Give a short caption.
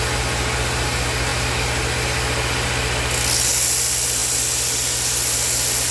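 Small bench-top belt and disc sander's electric motor running with a steady hum.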